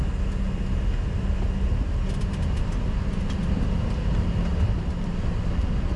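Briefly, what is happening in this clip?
Steady drone inside the cabin of an Embraer ERJ-145 before takeoff: a low rumble with a constant hum from the jet's engines and air conditioning.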